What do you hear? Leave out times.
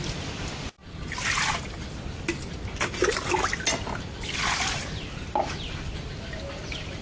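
Water splashing and trickling in short bursts as cut fish pieces are washed by hand in a steel bowl and water is scooped and poured.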